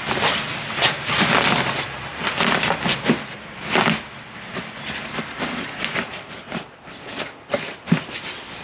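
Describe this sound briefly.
Bag fabric rustling and crinkling as hands work a stiff liner panel into a motorcycle top bag, with many short handling clicks.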